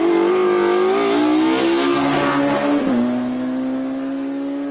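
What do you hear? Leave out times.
Two hillclimb race cars in turn, each accelerating hard uphill: the engine pitch climbs and drops at each quick upshift. The first car passes close by and fades away up the road.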